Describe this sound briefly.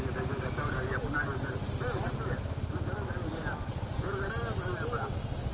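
Motorcycle engine running steadily, with a man's nearly continuous, excited commentary over it that sounds thin, as through a loudspeaker.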